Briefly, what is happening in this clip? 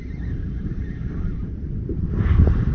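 Spinning reel being cranked steadily close to the microphone as a light hooked fish is reeled in, over a low rumble of handling and wind noise.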